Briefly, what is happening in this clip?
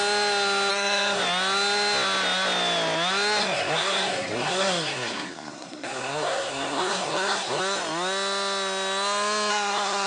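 Two-stroke chainsaw cutting a log: after a few short revs, it is held at full throttle in three long runs, its pitch sagging slightly at times under load.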